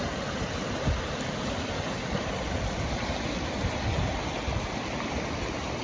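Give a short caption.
A shallow mountain creek rushing steadily over rocks, with wind buffeting the microphone in irregular low rumbles.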